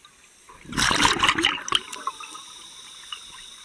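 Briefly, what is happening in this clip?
Scuba diver breathing through a regulator underwater.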